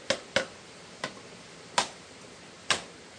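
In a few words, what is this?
impacts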